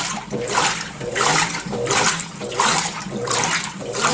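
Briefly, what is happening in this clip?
Consul CWL16AB top-load washing machine in its wash agitation: the agitator drives back and forth through a full tub of soapy water and clothes, making an even, steady rhythm of water swishes, one with each stroke.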